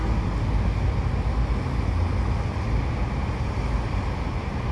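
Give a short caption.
Steady highway traffic: engines and tyres hissing on wet pavement with a low rumble.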